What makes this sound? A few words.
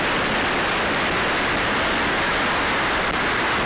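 model jet turbine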